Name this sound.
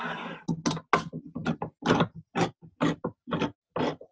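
can opener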